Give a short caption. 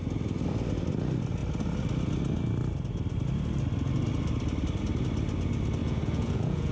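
A 125 cc two-stroke dirt bike engine (KTM 125 SX) being revved hard.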